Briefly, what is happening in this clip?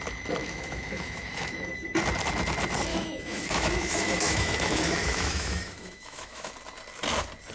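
Traxxas TRX-4M mini RC crawler climbing rock.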